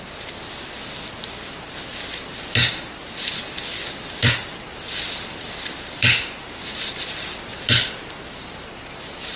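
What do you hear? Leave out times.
Axe chopping into the trunk of a standing conifer.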